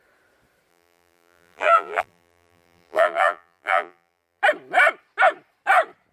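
Young puppy barking: a series of about nine short, high barks, some in quick pairs, starting about two seconds in.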